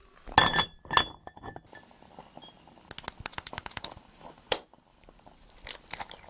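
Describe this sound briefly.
Close-miked eating: a wooden spoon knocking and scraping in a ceramic bowl of rice mixed with soy-marinated crab, with chewing and crunching. Later comes a steady hiss.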